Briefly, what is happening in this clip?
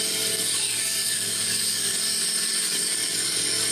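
CNC mill spindle spinning a Stone Hopea burl wood ring blank while a fixed cutter turns a clearance pass, a steady machine whine with hissy cutting noise.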